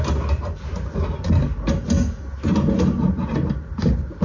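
Metal wire dish rack being assembled by hand: irregular clicks, taps and rattles of the wire parts being fitted together, the sharpest about two seconds in.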